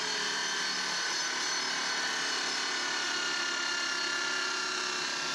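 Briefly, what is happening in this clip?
Angle grinder with a cutoff wheel cutting through a steel coil spring from a Nissan 300ZX: a steady high whine with grinding.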